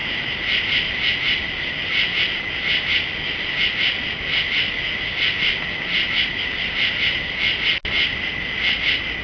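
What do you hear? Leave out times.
Night chorus of crickets and other insects.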